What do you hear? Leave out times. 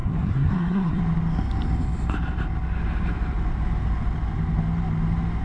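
Motorcycle engine running steadily under way, with heavy wind and road noise as heard from the moving bike.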